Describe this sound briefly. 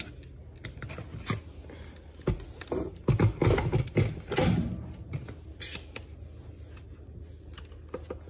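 A series of clicks and knocks as the NutriBullet blender jar is handled.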